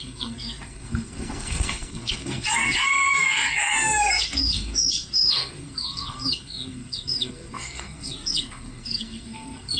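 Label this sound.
chicken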